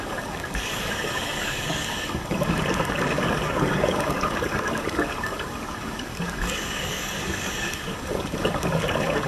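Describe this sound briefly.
Scuba regulator exhaust bubbles, heard underwater through a GoPro housing.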